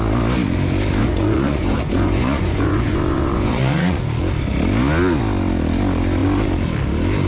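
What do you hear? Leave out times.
Off-road motorcycle engine running under load, its pitch repeatedly rising and falling as the throttle is opened and closed and the bike accelerates and shifts, over a constant low rumble.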